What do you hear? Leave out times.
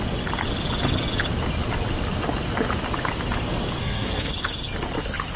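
Wild boar and their piglets foraging, sped up: a dense patter of faint clicks and crunches from rooting, chewing and hooves on the ground, with an occasional louder knock. Over it, a hiss and runs of repeated high-pitched pulsing tones.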